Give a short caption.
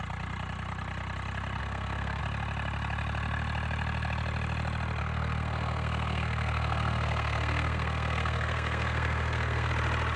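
Swaraj 744 tractor's three-cylinder diesel engine running steadily under load while dragging a rear leveling blade through loose soil.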